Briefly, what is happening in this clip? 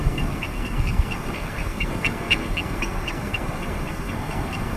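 Eurasian oystercatcher calling.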